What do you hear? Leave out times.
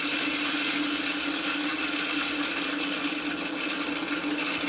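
Portable electric dry mill grinder running steadily while it grinds cracked corn on a first pass. The grinding noise is continuous throughout.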